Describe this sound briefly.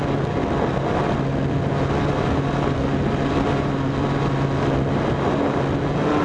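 Fox 35 two-stroke glow engine with muffler on a control-line model plane, running steadily at high speed, heard close from a camera on the wing.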